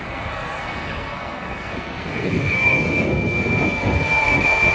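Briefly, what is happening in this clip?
Tupolev Tu-154M's three Soloviev D-30KU-154 turbofans running at low power on the ground.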